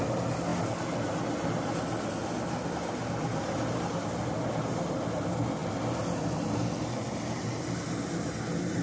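Paddy threshing machine running steadily, its spinning drum beating the grain off bundles of rice sheaves held against it, with an even mechanical drone.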